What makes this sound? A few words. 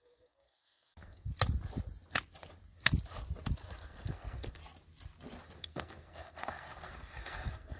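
footsteps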